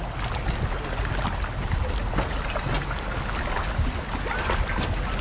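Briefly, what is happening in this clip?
Wind buffeting the microphone with a steady low rumble, with light footsteps on wooden pier boards.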